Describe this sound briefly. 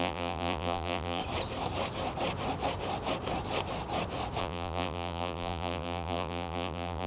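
Hand saw cutting through a wooden board, with quick, even back-and-forth strokes that keep up a steady rhythm.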